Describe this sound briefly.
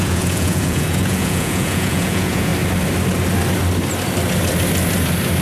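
Small farm cart's open-mounted diesel engine running steadily as it hauls a full load of rice sacks across the field.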